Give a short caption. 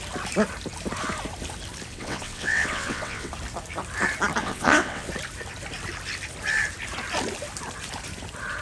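A flock of domestic ducks quacking on and off while they bathe and splash in shallow water.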